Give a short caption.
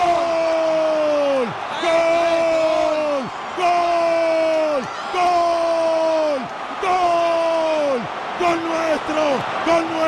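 A male radio football commentator shouting "gol" over and over.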